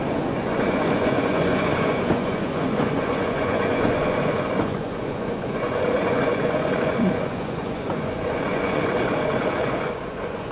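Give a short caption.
Heritage train running, heard from an open carriage window: the wheels click sharply over rail joints.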